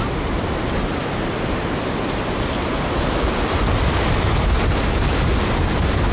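Ocean surf washing up the beach in a steady hiss, with a low wind rumble on the microphone growing louder about three and a half seconds in.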